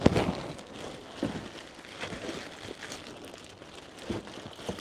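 Clear plastic wrapping around a golf cart bag crinkling and rustling in irregular crackles as the wrapped bag is handled and lowered into a cardboard box.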